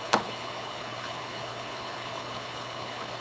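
A Soundstream VR-931nb car stereo giving one short key-press beep as its touchscreen is tapped, then a single faint click just under a second later; otherwise near silence.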